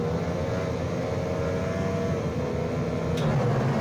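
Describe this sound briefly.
A pack of dirt-bike engines running together on a race start line, revved up and down so their pitches waver and climb.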